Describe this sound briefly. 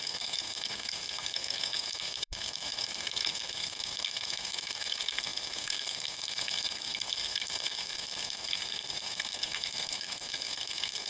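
Underwater crackling: a dense, steady patter of countless tiny sharp clicks, the reef chorus of snapping shrimp picked up by a submerged camera.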